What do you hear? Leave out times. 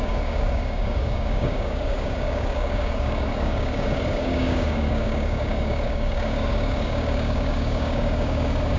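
BMW R1250GS Adventure's boxer-twin engine running steadily at cruising speed, mixed with wind and road noise from riding.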